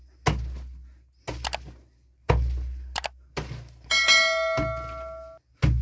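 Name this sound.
digging tool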